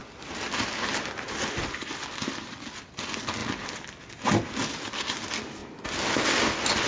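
Thin ultralight tent fabric crinkling and rustling as the rolled-up tent is unwrapped and spread out by hand, with a couple of short sharper rustles. It grows louder and busier near the end as the folds are pulled open.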